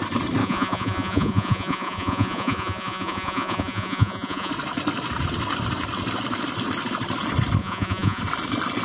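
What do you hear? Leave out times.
Small petrol engine of an irrigation water pump running steadily at a constant speed, with a hissing, water-like noise over it.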